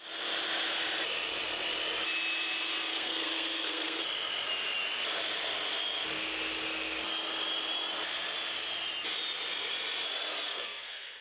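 Makita LS1216L sliding compound mitre saw, with its 305 mm, 70-tooth blade, running and cutting through timber: a steady sawing sound with a high whine over it. Its character shifts slightly every few seconds, and it fades out near the end.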